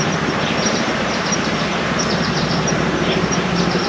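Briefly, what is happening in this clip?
Steady rain falling in a garden, with crickets chirping in quick high pulses throughout.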